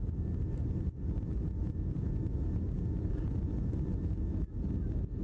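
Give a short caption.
Jet airliner cabin noise on final approach with the flaps extended: a loud, steady low roar of the engines and airflow, with a faint steady whine above it.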